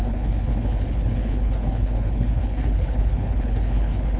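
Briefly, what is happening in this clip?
Steady low engine rumble of a vessel, unchanging throughout.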